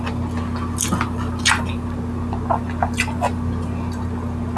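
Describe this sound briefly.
Close-miked chewing and wet mouth sounds of people eating saucy barbecue chicken with their hands: scattered lip smacks and clicks over a steady low hum.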